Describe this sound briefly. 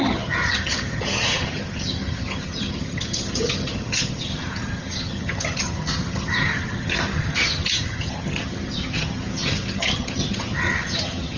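Close-up eating sounds of a person eating rice and curry by hand: chewing, lip smacks and fingers mixing rice on the plate, heard as many short, wet clicks scattered irregularly.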